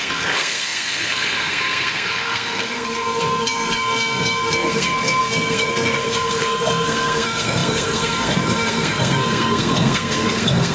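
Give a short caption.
Steam locomotive Wilmington & Western No. 58, an 0-6-0, starting a passenger train.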